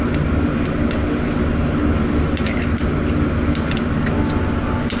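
Light clicks and taps of a metal teaspoon against a small glass spice jar while ground mustard is scooped out, a few at a time, over a low steady hum.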